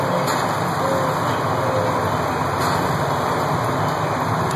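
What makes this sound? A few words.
bird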